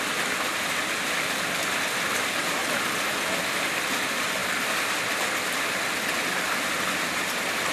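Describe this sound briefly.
A row of geyser jet fountain nozzles gushing foamy white columns of water that splash back into a shallow channel, making a steady loud rush, with a water curtain falling alongside.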